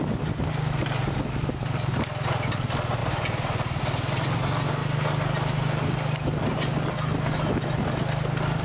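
Motorcycle engine pulling a tuk-tuk carriage, running steadily at low road speed, with the carriage rattling and knocking over a rough dirt road.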